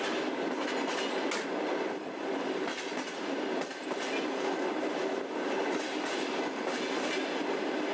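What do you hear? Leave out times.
Passenger train coach rolling along the track: a steady rumble of wheels on rails, with a few sharp clicks from the rail joints.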